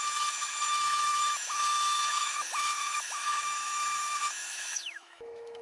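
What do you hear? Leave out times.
A high-speed power tool motor running with a steady whine, its pitch dipping briefly a few times.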